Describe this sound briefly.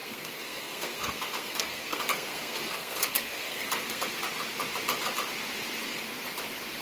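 Steady hiss of a rain shower.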